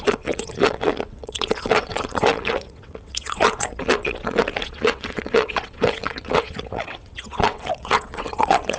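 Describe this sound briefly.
Close-miked chewing of enoki mushrooms in a sticky spicy black bean sauce.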